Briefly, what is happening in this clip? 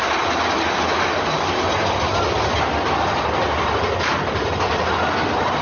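Big Thunder Mountain Railroad mine-train roller coaster running along its track at speed: a continuous loud rumble and clatter of the cars on the rails, with riders' voices calling out now and then.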